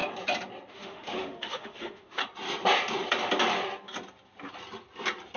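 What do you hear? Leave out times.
Irregular hammer blows and scraping on a sheet-metal Spanish gutter being worked into a corner joint.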